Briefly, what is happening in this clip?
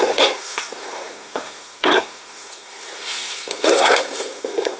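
Scattered light clicks and rustles of plastic parts and cables being handled while a USB cable is plugged into a small plastic car charger.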